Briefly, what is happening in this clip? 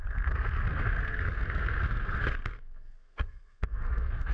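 Remote-control car driving over rough paving, its motor and tyres heard through the camera mounted on the car as a loud, steady rumbling whir with occasional knocks.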